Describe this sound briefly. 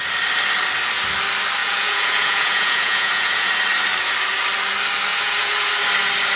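Magnetic drill's electric motor running steadily as it bores a bolt hole in a wooden railway sleeper through a steel jig, a constant whine with fan hiss.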